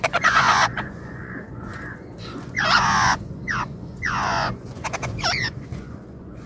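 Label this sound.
nestling birds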